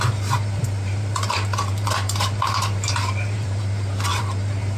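A spoon scraping and tapping yogurt out of a plastic yogurt cup: a quick run of light clicks and scrapes from about one and a half seconds in to about three seconds in, over a steady low hum.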